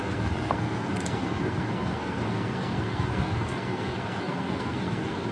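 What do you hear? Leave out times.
Steady low rumbling background noise, with a few faint light clicks from the cardboard box being handled.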